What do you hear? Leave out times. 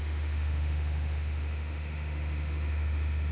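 The standing passenger train's diesel engine idling: a loud, steady low drone that swells and fades slowly.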